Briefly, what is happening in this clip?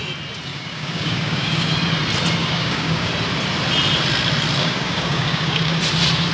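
A steady low engine-like drone under a broad wash of street noise.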